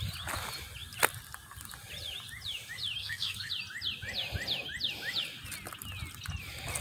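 A songbird singing a rapid run of repeated, quickly sweeping whistled notes, about five a second, for roughly three seconds from about two seconds in. A single sharp click stands out about a second in.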